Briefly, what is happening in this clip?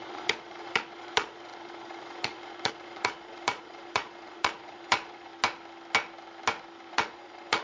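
Hand-hammer blows on a glowing wrought-iron collar and post at forge-welding heat.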